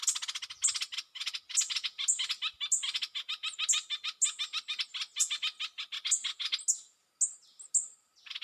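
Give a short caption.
Stripe-throated bulbuls singing and chattering in bouts broken by short pauses.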